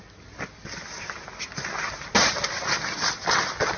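Clothes handled on a pile as garments are flipped over one after another: irregular rustles and swishes of fabric. They are sparse at first, then come thicker and louder from about two seconds in, with the sharpest rustle just after two seconds.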